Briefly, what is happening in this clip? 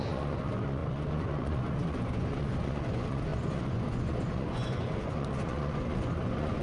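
Vintage IRT Lo-V subway car running through a tunnel, heard on board: a steady, heavy rumble of wheels and running gear on the rails with a faint steady whine.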